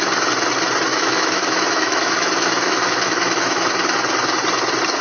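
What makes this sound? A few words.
sewing machine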